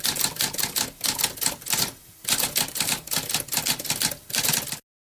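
Typewriter typing: a quick, uneven run of key strikes, several a second, with a brief pause about halfway through, stopping abruptly about four and a half seconds in.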